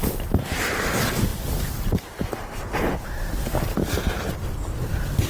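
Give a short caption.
Gloved hands digging through and turning over a loose potting mix of peat moss, perlite and compost in a plastic tub: a continuous rustle and scrape of the mix, full of small crunches and knocks against the tub.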